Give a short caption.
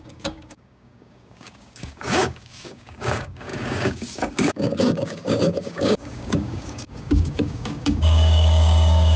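Hands and tools working on under-sink PVC drain fittings and a garbage disposal mount: scattered clicks, knocks and scrapes.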